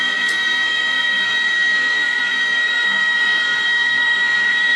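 Nidec 50M060B012 brushless DC motor from an HP 2605 LaserJet laser printer running with a steady high whine whose pitch holds constant while its supply voltage is raised, because a closed-loop speed controller regulates its speed. A single short click about half a second in.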